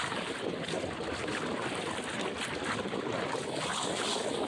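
Choppy river water washing and splashing against the hull of a felucca under sail, a steady rush with occasional splashes, with wind on the microphone.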